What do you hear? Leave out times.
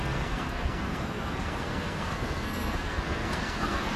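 City street traffic noise.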